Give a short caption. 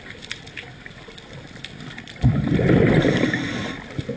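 Scuba diver's regulator exhaust, heard underwater.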